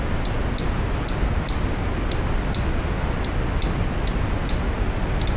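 Computer mouse clicking about twice a second, a dozen or so sharp clicks as points of a mask outline are placed one after another.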